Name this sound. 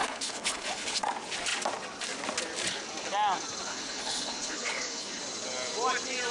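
handball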